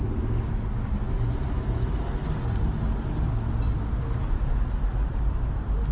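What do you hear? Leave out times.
Street traffic: cars passing through an intersection over a steady low rumble.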